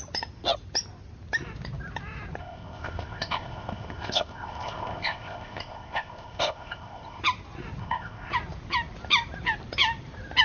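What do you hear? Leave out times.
Water hens (rail-family waterbirds) calling over and over.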